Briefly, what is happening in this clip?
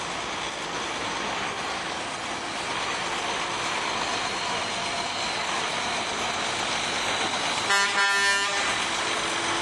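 Old dump truck passing with its engine running.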